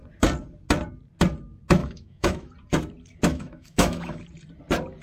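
A boot kicking repeatedly at the frozen-shut lid of a metal livestock waterer, about two sharp thunks a second, each ringing briefly, as the ice holding it gives way.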